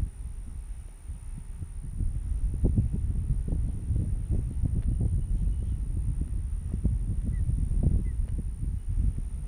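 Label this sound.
wind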